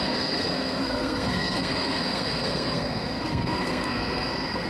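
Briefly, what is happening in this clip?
Trams running over a level crossing.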